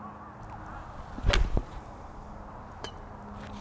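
Golf iron striking a ball off turf: a faint swish of the downswing, then one sharp crack of impact about one and a half seconds in, followed by a softer knock.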